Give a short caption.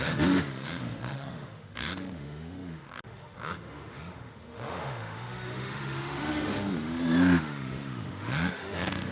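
Motocross bikes riding past on a dirt track, their engines revving up and falling away again and again as riders work the throttle over the jumps, with scattered sharp clacks.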